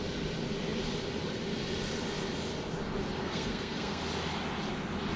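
Airplane engine noise: a steady, even drone with a low hum underneath, holding level throughout.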